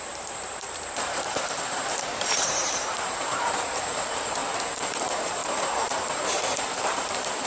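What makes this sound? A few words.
campfire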